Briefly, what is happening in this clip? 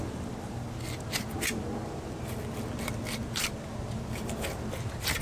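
Fillet knife slicing through a mutton snapper's flesh and skin down toward the tail, with a few sharp scrapes and clicks of the blade against the plastic fillet table, over a steady low background hum.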